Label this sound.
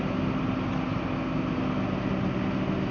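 fire truck engine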